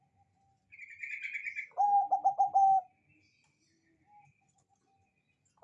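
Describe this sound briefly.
Bangkok-strain zebra dove (perkutut) singing.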